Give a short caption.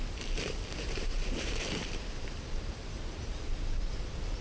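A few short rustling and scraping bursts as a guyline cord is pulled tight and tied off around a tree trunk.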